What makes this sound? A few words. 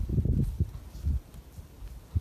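engine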